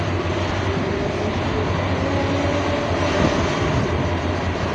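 Hitachi ZAXIS 870 high-reach demolition excavator's diesel engine running steadily, a constant low drone with a faint wavering whine above it.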